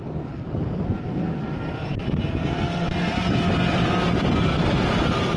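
Engines droning, with several pitches overlapping, growing steadily louder.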